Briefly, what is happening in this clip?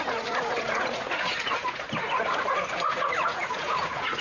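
A flock of free-range chickens clucking while they feed, many short calls overlapping throughout.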